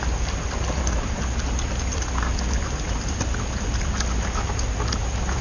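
Raccoon foraging and chewing in scattered birdseed: faint, irregular small clicks and crunches over a low steady rumble.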